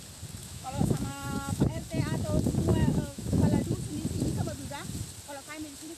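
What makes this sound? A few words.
speech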